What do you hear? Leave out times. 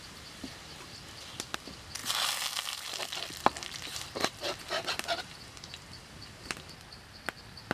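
Garlic sizzling in hot oil in a steel wok, with a metal ladle clicking and scraping against the pan.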